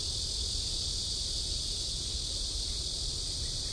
Cicadas sound, Traffic Sound, Birdsong sound, Windbreaks
Sony PCM D50+ Soundman OKM II
Yilan County, Taiwan, 26 July